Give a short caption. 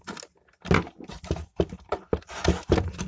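Screwdriver undoing the screws on the thermal cutout's terminals in an electric shower unit: a quick run of small clicks.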